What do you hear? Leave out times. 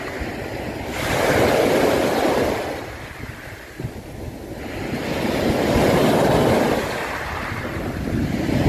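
Ocean waves rising and falling in slow surges of rushing water.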